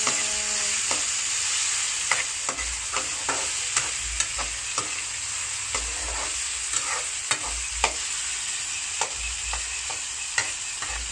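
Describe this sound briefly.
Diced tomatoes, onions and garlic sizzling in oil in a metal wok, with a steady hiss.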